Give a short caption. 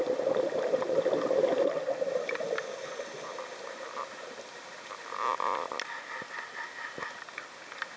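Scuba diver's regulator exhaust: bubbling, crackling bursts as the diver exhales, heard underwater through the camera housing. Three long exhalations.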